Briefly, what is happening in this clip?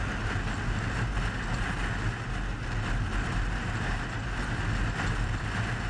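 A car driving steadily: a constant low engine and road rumble with a broad rush of noise over it, unchanging throughout.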